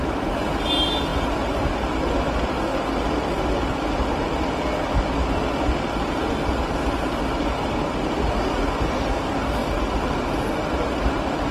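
Steady low rumbling background noise of a working kitchen, with a few faint knocks of a chef's knife slicing vegetables on a plastic cutting board.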